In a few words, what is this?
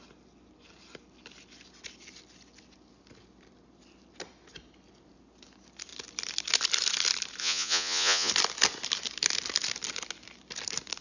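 card pack wrapper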